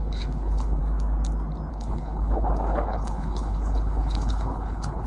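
Handling noise from a chest-worn police body camera as the wearer walks: its casing rubs and scrapes against the uniform, with a steady low rumble of wind on the microphone. Short clicks and knocks run throughout, and a louder rustle comes about two and a half seconds in.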